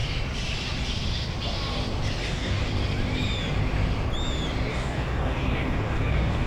Soundscapes > Urban
250729 175806 PH Hundreds of flying foxes
Hundreds of flying foxes (probably ‘acerodon jubatus’) at Puerto Galera. (take 2) I made this recording at dusk, in Puerto Galera (Oriental Mindoro, Philippines) while hundreds (maybe thousands ?) flying foxes were screaming and starting to fly. In the background, one can hear the hum from the town, and some human voices. Recorded in July 2025 with a Zoom H5studio (built-in XY microphones). Fade in/out applied in Audacity.
acerodon-jubatus, ambience, atmosphere, bat, bats, field-recording, flying-fox, flying-foxes, hum, Philippines, Puerto-Galera, scream, screaming, soundscape, suburban, town, voices